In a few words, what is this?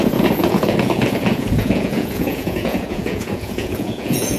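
suitcase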